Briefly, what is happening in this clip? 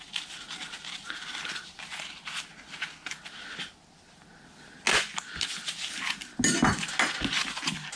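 Small metal clicks and scrapes of a hand tool working the socket head cap screws of the bearing cap on a Bridgeport mill head's gear housing.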